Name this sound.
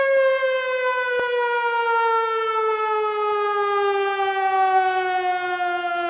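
siren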